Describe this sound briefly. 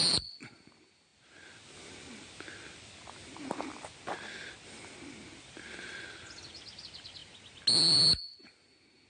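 Dog-training whistle blown to direct a retriever on a blind retrieve.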